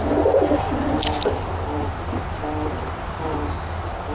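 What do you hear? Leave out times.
Arabian trumpeter pigeons cooing: a steady run of short, low, soft coos, ordinary cooing rather than the breed's trumpeting.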